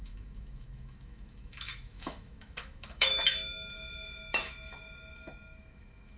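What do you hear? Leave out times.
Metal engine-to-transmission adapter plate clanking as it is handled and pulled off the engine block: a few light clicks.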